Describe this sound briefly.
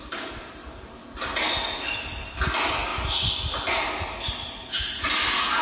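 Spectators shouting in bursts during a squash rally.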